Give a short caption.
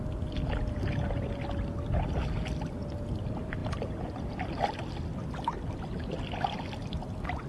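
Small waves lapping and splashing against a kayak's hull, with many irregular little splashes and drips.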